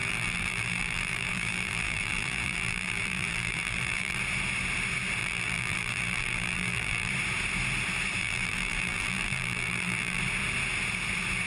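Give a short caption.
Cessna 182 in flight: a steady, loud drone of the piston engine and propeller, unchanging throughout, mixed with airflow noise.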